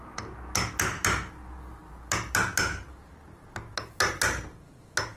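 Hammer striking a wood chisel, chopping a series of cuts into the timber of a door edge to cut out a hinge recess. The sharp blows come in quick runs of three, about four runs with short pauses between.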